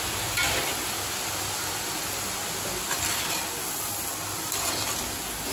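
Boondi deep-frying in hot oil in a kadai: a steady sizzle, with a few light knocks of a wire skimmer against the pan as the fried boondi are lifted out.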